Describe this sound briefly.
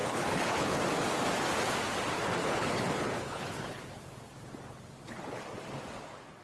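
Ocean surf.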